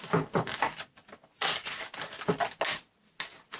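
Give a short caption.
Clear plastic blister packaging crackling and clicking as it is pried and pulled open by hand, in an irregular run of sharp crinkles with short pauses.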